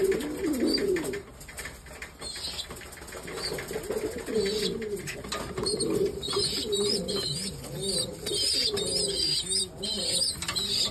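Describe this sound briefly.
Domestic pigeons cooing in low rolling phrases, mixed with short high squeaks and wing flapping from squabs begging to be fed by the adult.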